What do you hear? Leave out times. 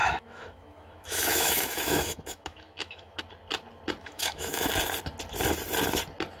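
A person slurping instant cup ramen noodles and broth.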